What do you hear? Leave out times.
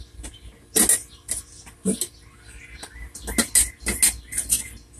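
Scattered small clicks and taps of a precision screwdriver and tiny screws as a mini amplifier's top cover is screwed on.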